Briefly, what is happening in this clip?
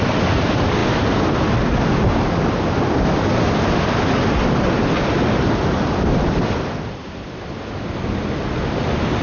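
Whitewater rapids rushing loudly and steadily around a kayak, heard up close from the boat.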